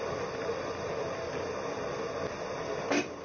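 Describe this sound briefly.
Steady hiss of seafood cooking in a metal wok.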